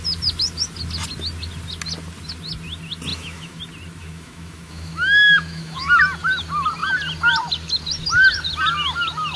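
Several wild birds chirping and calling, many quick high chirps throughout. From about halfway through, louder, arched whistled calls lower in pitch join in. A faint steady low hum runs underneath.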